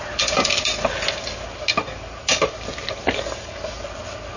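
Silicone spatula stirring chocolate chips into sweetened condensed milk in the stainless steel top pot of a double boiler, with irregular scrapes and taps against the pan, loudest at the start and about two and a half seconds in.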